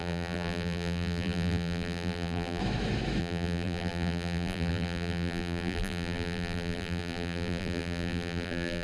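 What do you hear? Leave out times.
Automatic tunnel car wash running over a car.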